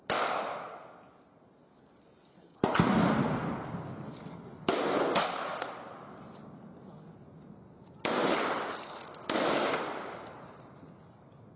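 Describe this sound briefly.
Gunfire in a firefight.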